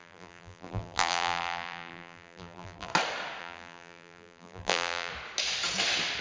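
Swords clashing against blades and metal bucklers in a sword-and-buckler bout: four sharp strikes, the last two close together, each leaving a hissing echo that fades over a second or more in the large hall.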